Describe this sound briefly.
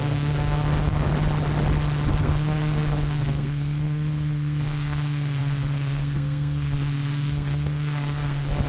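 Multirotor drone's LD Power MT 4010 475 KV motors spinning 13-inch carbon propellers in steady low flight, a loud even hum with overtones, heard from the camera on the drone itself.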